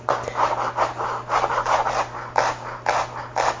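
Chef's knife finely mincing a shallot on a cutting board: a run of quick, irregular chopping and scraping strokes, about two to three a second.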